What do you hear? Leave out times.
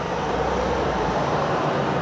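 Steady low background hiss of room noise.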